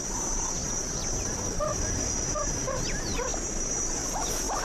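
A handful of short, soft meerkat calls over a steady high-pitched drone of insects.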